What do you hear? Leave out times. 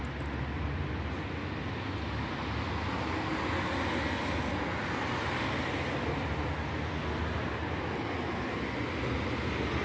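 Steady road traffic: cars driving along the street.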